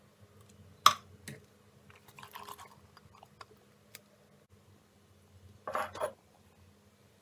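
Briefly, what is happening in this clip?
Cooked black beans and rice being tipped into a slow cooker's ceramic crock of wet chicken stew, with soft wet slopping sounds.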